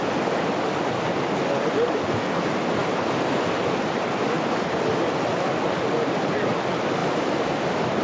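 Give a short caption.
River rapids: whitewater rushing steadily over rocks.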